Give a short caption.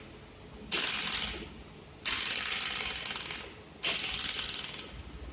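Mold laser welding machine firing rapid trains of laser pulses, heard as bursts of fast ticking.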